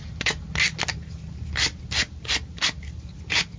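Plumber's sandpaper rubbed by hand on a small piece of PVC pipe: short, uneven scratchy strokes, about two a second. The plastic is being roughened so the PVC cement will grip.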